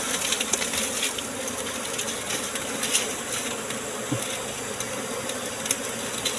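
Steady buzzing of a disturbed colony of wild honeybees swarming around their opened nest while the honeycomb is cut out.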